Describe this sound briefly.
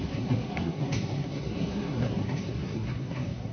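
Long-distance passenger train coaches rolling past the platform: a steady low rumble with scattered clicks of wheels over rail joints.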